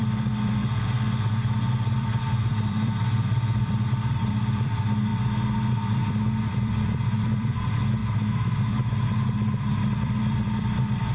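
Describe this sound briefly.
AirBorne weight-shift ultralight trike's engine and pusher propeller at full takeoff power, a loud steady drone through the takeoff roll and climb.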